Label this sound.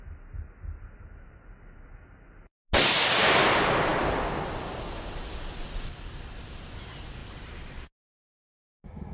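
gunshot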